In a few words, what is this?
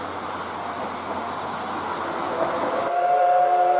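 steam locomotive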